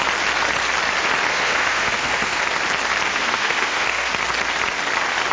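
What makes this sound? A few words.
applause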